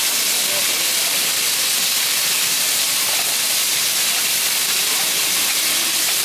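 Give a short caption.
Boneless chicken thigh skewers sizzling on a hot flat-top teppanyaki griddle: a steady hiss of fat and juices frying.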